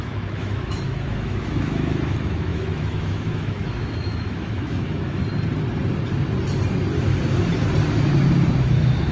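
Steady road traffic with vehicle engines running past, swelling louder about eight seconds in as a vehicle passes close.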